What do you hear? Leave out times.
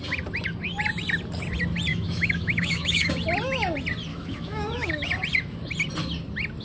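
Young goslings peeping.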